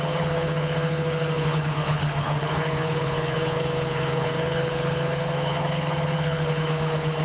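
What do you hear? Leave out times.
Snowmobile engine running steadily at trail speed.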